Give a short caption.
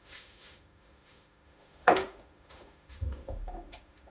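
Hands handling household items: scattered clicks, taps and rustling.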